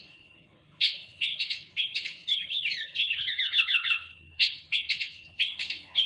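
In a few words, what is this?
shrike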